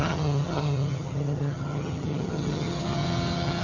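Small Kawasaki dirt bike's engine revving and pulling away on a practice start, its pitch wavering and then climbing and holding high over the last second and a half.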